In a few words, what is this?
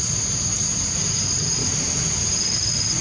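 insects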